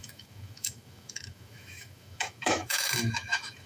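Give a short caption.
Plastic toy train engine being taken apart by hand: scattered sharp clicks and ticks of plastic parts, with a few longer, louder rattles as pieces are worked loose and small metal parts clink.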